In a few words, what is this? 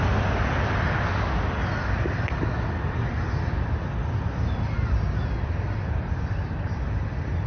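car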